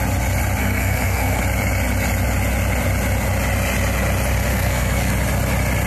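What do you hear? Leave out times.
Oshkosh rotary snow blower truck working a roadside snowbank: its heavy engine running steadily under load, with the rush of the front auger and impeller tearing into snow and blasting it out the chute.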